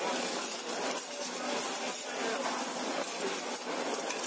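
Metal spatula scraping and pushing food across a hot flat-top griddle in irregular strokes, over steady sizzling.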